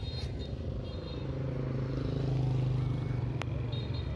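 Small motorcycle engine running steadily, swelling louder and a little higher in pitch about one and a half seconds in, then easing off. A single sharp click sounds near the end.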